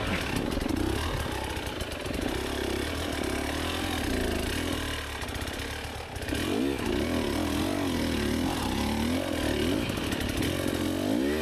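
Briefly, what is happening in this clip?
KTM EXC 300 TBI's single-cylinder two-stroke engine under the rider's throttle, its pitch rising and falling over and over as the bike is worked slowly over rough ground.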